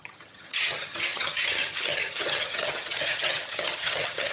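Wire whisk stirring flour, chocolate chips and an egg-and-oil mixture in a plastic bowl: quick repeated scraping strokes that start about a second in, the first stage of working biscuit dough.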